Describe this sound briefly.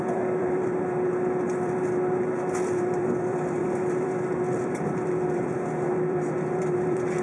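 Jet engines running at idle.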